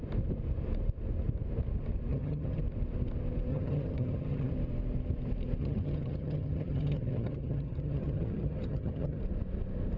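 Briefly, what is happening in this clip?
2003 BMW 330i's 3.0-litre straight-six engine driven at track speed, heard from inside the cabin under a loud, steady rumble of road and wind noise. The engine note rises and falls faintly with the throttle.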